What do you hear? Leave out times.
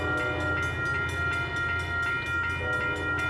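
Locomotive air horn of an ACE commuter train blowing long held chords over the steady low rumble of the train.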